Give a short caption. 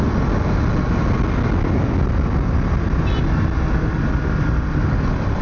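Bajaj Pulsar NS200's single-cylinder engine running at a steady cruise of about 60 km/h. Heavy wind and road noise on the microphone.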